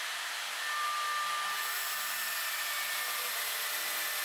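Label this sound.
power drill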